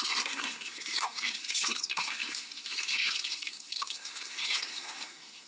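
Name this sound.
cough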